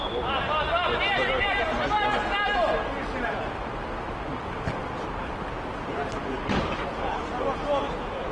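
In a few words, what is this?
referee whistle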